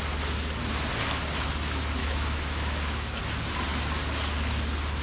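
The Arrowhead Queen tour boat under way: its engine gives a steady low drone, with water rushing along the hull and wind on the microphone.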